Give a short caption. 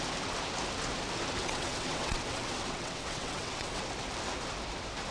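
Hail and rain falling hard in a steady, dense hiss, with a sharp click now and then as a single hailstone strikes a hard surface close by.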